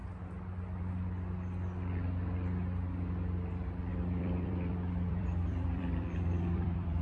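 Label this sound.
honeybee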